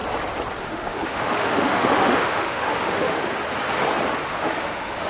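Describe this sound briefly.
Small sea waves lapping and washing onto a sandy beach.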